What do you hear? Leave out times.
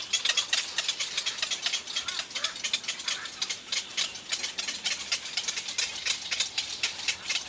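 Little egret nestlings calling: a fast, continuous clicking chatter.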